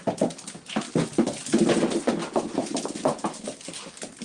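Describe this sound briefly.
A small dog playing on a hard floor: many irregular clicks and taps of its claws and of small bounced objects hitting the floor, with occasional short vocal sounds from the dog.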